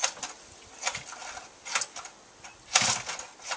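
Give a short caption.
Recoil starter cord of a 34cc two-stroke multi-tool engine being pulled over and over on a cold start with the choke on.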